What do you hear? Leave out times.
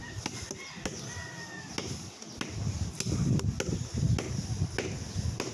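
A blade chopping into a tree branch in a steady rhythm.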